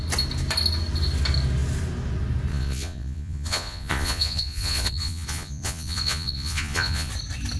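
Light clicks and taps from a kitten playing on a tiled floor close to the phone, over a steady low hum. Crickets chirp in the background in stretches.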